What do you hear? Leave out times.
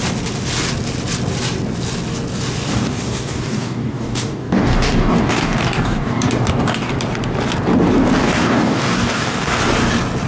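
Rustling and crackling of chopped onion and radish pieces in a mesh stock bag as gloved hands pack them down and gather the bag closed.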